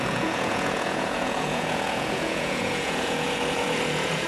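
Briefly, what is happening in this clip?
Corded electric jigsaw cutting through a thin plywood panel, running continuously, its motor pitch dipping and rising with the load.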